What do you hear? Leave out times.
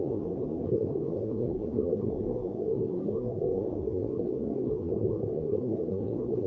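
Steady, muffled roar of heavy rain, even in level throughout.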